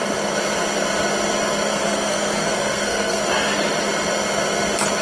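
Steady low hum over a faint even hiss, with a soft rustle about three seconds in and a single faint click near the end.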